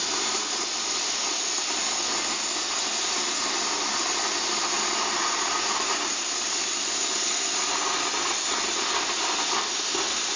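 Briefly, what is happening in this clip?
Oxygen–methane cutting torch of a Zinser CNC 2030 gantry cutter hissing steadily and loudly as its jet flame-cuts through 35 mm steel plate.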